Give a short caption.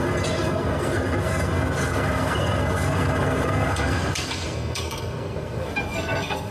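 Steady hum of a power press running, with sharp metallic clinks and knocks as steel pieces are handled and set under its ram.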